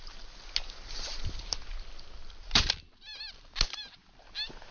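Two shotgun shots about a second apart, each with a short echo, and a run of goose honks between and just after the shots.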